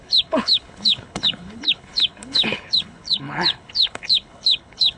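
A chick peeping over and over, short high falling peeps about three a second.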